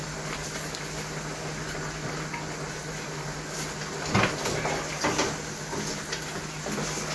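A few knocks and clinks of a metal lid on an aluminium cooking pot being handled, the loudest about halfway through, over a steady low hum.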